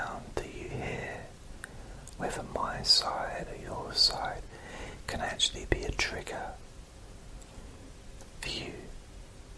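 A voice whispering softly in short phrases, with pauses between them.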